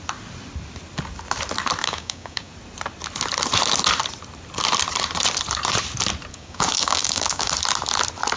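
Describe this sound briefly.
Cardboard toy-train box being opened by hand: the seal tape sliced and torn in sharp bursts.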